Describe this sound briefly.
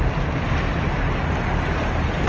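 Ship's engines running with a steady low hum, under wind and water noise.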